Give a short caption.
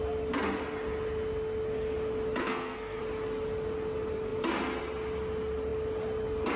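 Two-post car lift raising a car.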